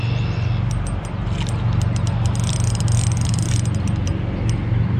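Steady low hum of a Minn Kota electric trolling motor, with scattered sharp clicks and a brief high buzz about two and a half seconds in.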